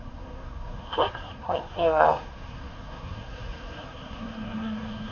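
Three short wordless vocal sounds from a person, a second and a half to about two seconds in. Underneath is the faint steady hum of the model plane's electric motor, swelling a little near the end.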